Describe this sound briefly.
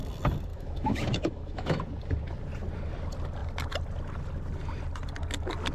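Fishing reel and rod handling clicks and knocks during a fight with a large bonito or tuna, over the steady low hum of a small boat at sea.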